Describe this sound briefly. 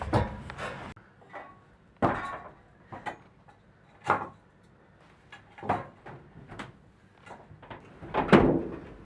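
A series of irregular knocks and thumps on wood, some single and some in quick pairs.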